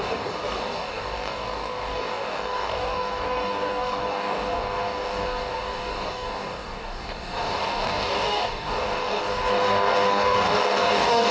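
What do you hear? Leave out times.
Medium-wave AM radio being tuned up the band, giving a steady buzzing hum over static while between stations.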